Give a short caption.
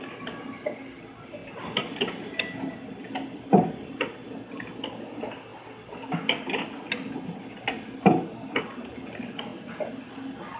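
HTC20 CNC spring coiler with its looping station running a repeating cycle: a steady hum under clusters of quick mechanical clicks and clacks from the tooling.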